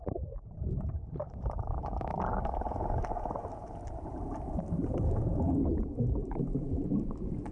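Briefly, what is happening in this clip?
Muffled underwater rumble and gurgling of water moving around a handheld action camera.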